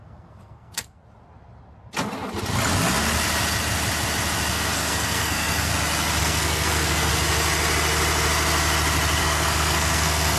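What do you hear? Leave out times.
1984 Deutz six-cylinder diesel in an Atlas air compressor starting up.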